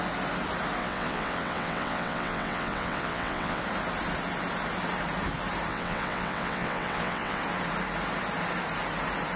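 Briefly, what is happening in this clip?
Washed salt pouring off a belt conveyor into a ship's steel cargo hold, with the conveyor machinery running: a steady rushing noise with a faint constant hum.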